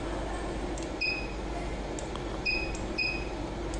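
A few faint, short clicks, each with a brief high ring, over steady low room noise: clicks from operating a laptop to rearrange windows in control software.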